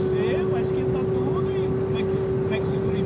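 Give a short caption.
Iveco truck's diesel engine running under engine braking on a long downhill grade, heard from inside the cab.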